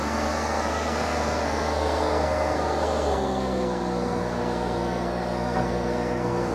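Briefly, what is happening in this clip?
Kubota diesel engine of a Kymron XTL30 stand-on tracked skid steer running steadily under throttle as the machine drives.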